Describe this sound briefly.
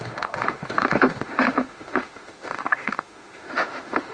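Handling noise from a phone held against a furry plush toy: irregular rustling, scraping and bumping as the fur rubs and knocks on the microphone.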